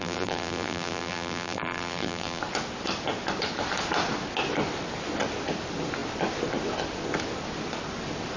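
Irregular clicks and pops from a stainless steel pot of thick, bubbling black sesame porridge being stirred with a wooden spoon, densest in the middle with one sharper knock about one and a half seconds in.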